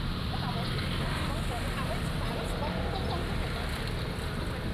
北辰公有市場, Magong City - Walking through the market
Walking through the market, Traffic Sound, Birds singing